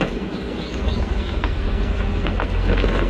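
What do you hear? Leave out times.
Kittens scuffling on a wooden bench, with scattered light taps and rustles from their paws on a plastic basket and a paper packet, over a steady outdoor hiss.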